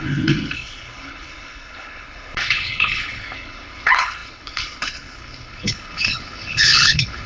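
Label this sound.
utensils on pan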